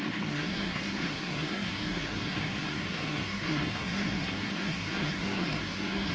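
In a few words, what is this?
washing machine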